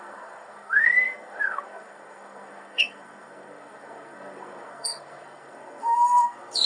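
Congo African grey parrot whistling and chirping: a rising whistle then a falling one about a second in, short sharp chirps a little later, and a level whistle followed by a last chirp near the end.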